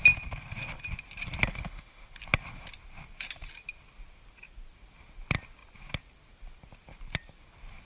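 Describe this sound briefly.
Footsteps and the clatter of hand tools and metal stock being picked up and handled: irregular clicks and knocks.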